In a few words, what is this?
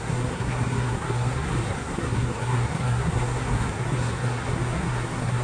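hum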